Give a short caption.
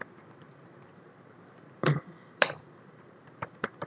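Typing on a computer keyboard. A few scattered keystrokes come first.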